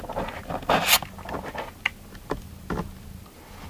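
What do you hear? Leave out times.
Scratchy rustling and scraping of kittens scrabbling about in a cardboard box while a hand rubs them.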